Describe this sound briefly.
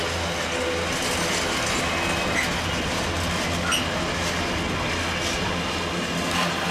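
Passenger train running at steady speed, heard from inside the carriage: an even rumble of wheels on rail over a low hum.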